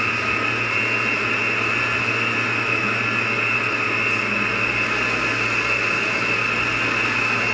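Electric stand mixer running at a steady speed, a constant motor hum with a high whine, as it beats the eggs, sugar and lard for the pabassinas dough.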